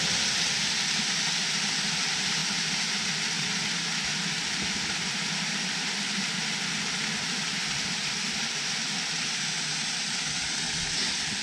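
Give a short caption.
Steady rushing hiss of a mountain creek running under snow and ice.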